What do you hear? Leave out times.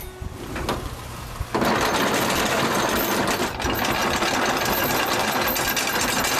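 Anchor chain free-spooling off a windlass: after a few knocks.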